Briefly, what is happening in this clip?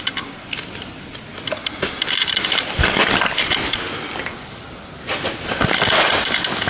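Small irregular clicks and rustles of handling close to the microphone.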